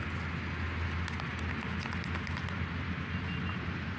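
Slime being mixed in a plastic bowl as borax activator is poured in from a plastic cup and stirred with a plastic spoon: a quick run of small clicks and taps about a second in, lasting a little over a second, over a steady low background noise.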